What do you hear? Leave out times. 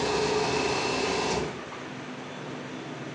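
Homemade stairlift's electric drive running steadily as the chair travels down the stair rail, a machine hum with a whine.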